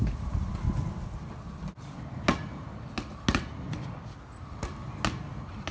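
A ball bouncing on a hard paved patio: several sharp slaps spread over the last four seconds, after a low rumble in the first two.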